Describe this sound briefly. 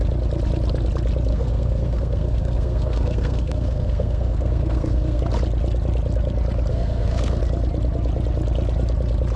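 Charter fishing boat's engine running steadily under way, with water rushing along the hull.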